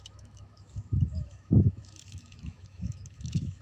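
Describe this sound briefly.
Unpacking an instrument case by hand: irregular small clicks, rattles and rustles as parts and plastic packets are handled.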